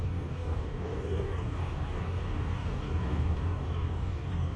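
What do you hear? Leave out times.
Datsun 240Z engine running at a steady cruise, a constant low drone that shifts only slightly in pitch, under a steady wash of tyre and wind noise.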